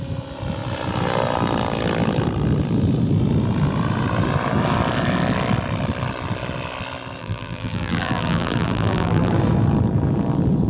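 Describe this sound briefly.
Raptor E 700 electric RC helicopter flying on a 10S pack with a Scorpion brushless motor: the spinning rotor blades buzz under a high drivetrain whine. The sound swells and sweeps up and down in pitch several times as the helicopter passes back and forth.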